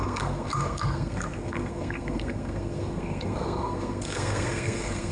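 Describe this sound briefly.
Water being poured from a drinking glass onto uncooked rice in an anodized aluminium cooking vessel.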